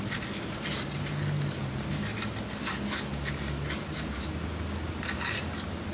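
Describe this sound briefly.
Metal spatula scraping and crumbling pressed powder makeup out of a plastic compact: soft scratchy scrapes and light clicks, quickening into a rapid run of short scrapes in the later part.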